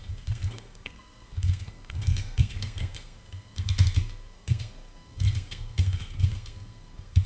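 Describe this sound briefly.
Typing on a computer keyboard in quick bursts of keystrokes with short pauses between them, each keystroke clicking with a dull low thud.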